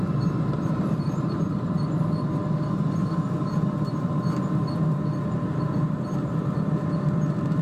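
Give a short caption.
Boeing 777 turbofan engines spooling up to takeoff power, heard inside the cabin.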